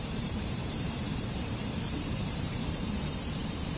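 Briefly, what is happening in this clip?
Water of a rocky stream rushing and cascading over stones, a steady rushing noise.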